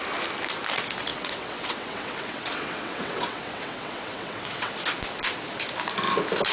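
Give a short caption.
Foil Yu-Gi-Oh booster pack wrappers crinkling and rustling in irregular bursts, with sharp little clicks, as packs are opened and cards handled.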